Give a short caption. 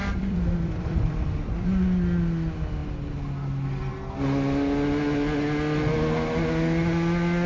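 Spec Racer Ford's engine heard on board, climbing in pitch under full throttle.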